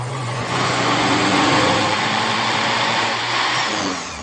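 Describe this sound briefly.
DC treadmill motor with a flywheel spinning up to full speed with a loud whir.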